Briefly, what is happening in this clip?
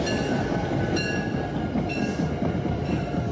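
MBTA commuter rail train pulling into a station, its coaches rolling past and slowing.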